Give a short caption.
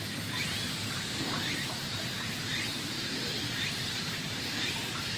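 Steady outdoor background noise with many short, high chirps scattered through it.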